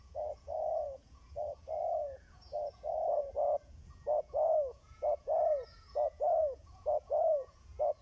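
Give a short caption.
Spotted dove cooing.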